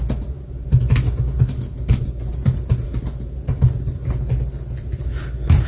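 Irregular light clicks of typing on a computer keyboard, with one sharper, louder click near the end, over a low steady hum.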